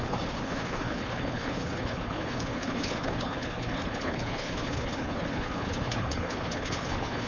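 Steady background rumble with a low hum, and a few faint clicks, the sharpest one near the end.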